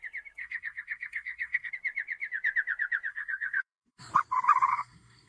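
Animal calls: a fast chirping trill of about ten notes a second, drifting slightly lower in pitch for about four seconds. After a short gap comes a louder run of short, lower-pitched calls.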